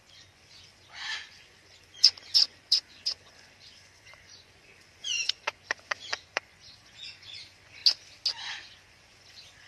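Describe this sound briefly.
White Indian ringneck parakeet making faint short chirps and clicks in scattered bunches, with a few longer single chirps between them.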